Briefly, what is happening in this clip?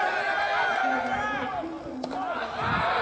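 Many voices shouting and calling around a baseball ground.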